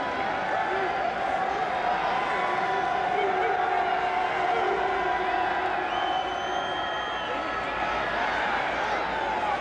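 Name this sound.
crowd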